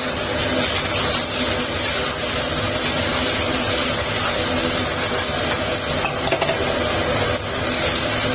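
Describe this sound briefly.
Metal spatula stirring scallops and snow peas in a wok as cornstarch thickens the sauce, scraping and clinking against the pan over a steady sizzling hiss and a low steady hum.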